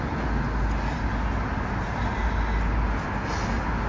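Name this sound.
wind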